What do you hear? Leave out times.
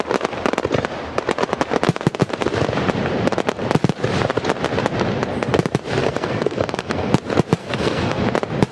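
Fireworks display firing a dense, unbroken barrage of rapid bangs and crackles.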